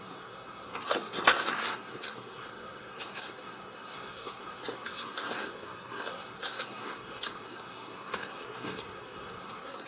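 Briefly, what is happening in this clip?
Four-legged robot's feet knocking on loose cinder blocks as it climbs over a pile of them.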